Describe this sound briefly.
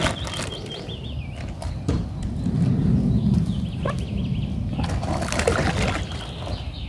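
Birds singing.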